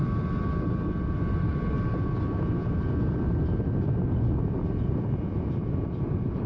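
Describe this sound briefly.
Steady engine drone and water rush from a river launch under way.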